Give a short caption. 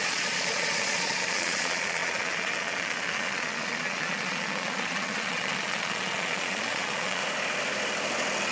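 Massey Ferguson 135 tractor engine running steadily under load while driving a Fahr KM22 mower cutting hay, growing steadily louder as it comes closer.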